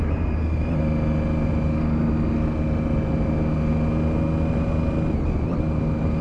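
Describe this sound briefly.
Triumph Daytona 675's three-cylinder engine running under way, heard close up from the rider. It is a steady engine note that steps down in pitch a couple of times.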